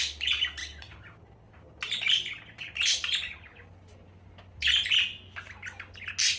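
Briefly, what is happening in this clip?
Budgerigar chirping: runs of short, sharp chirps in quick succession, broken by brief pauses.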